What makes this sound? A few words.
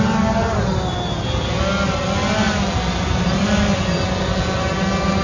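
drone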